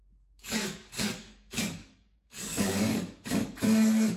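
Cordless drill running in trigger pulls as the French-cleat strip is fastened to the wall: three short bursts, then longer runs with brief pauses between them.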